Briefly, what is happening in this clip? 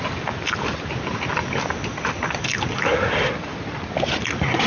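A person eating noodles, with irregular chewing and biting sounds made up of short mouth clicks and wet smacks.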